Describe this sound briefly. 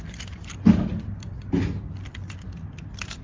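Die-cast toy cars clinking and rattling as they are handled and sorted: a scatter of light metallic clicks.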